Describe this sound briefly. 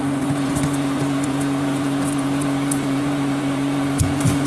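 Scattered clicks, taps and light scraping as an Asus Nexus 7 tablet is prised apart by hand with a metal pry tool, coming in a few clusters, over a steady low hum.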